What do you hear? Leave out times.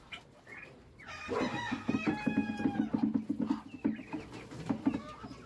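Chickens clucking in the coop.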